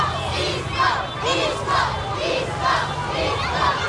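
Excited street crowd cheering and shouting, many voices overlapping in short shouts, children among them.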